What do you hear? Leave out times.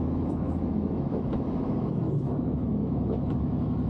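Heavy lorry's diesel engine running, heard from inside the cab while driving, its note shifting up and down with the revs.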